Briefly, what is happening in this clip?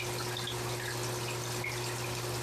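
Aquarium water dripping and trickling.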